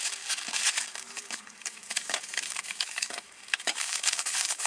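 Plastic courier satchel and bubble-wrap packaging crinkling and rustling as they are handled and unwrapped, a dense run of small crackles.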